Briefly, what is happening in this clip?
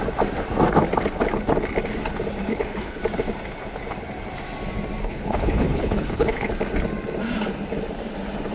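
Mountain-bike ride noise on a rooty dirt descent: tyres running over dirt, the bike's frame and chain rattling, and several louder knocks as the wheels hit roots and bumps, over a steady low rumble.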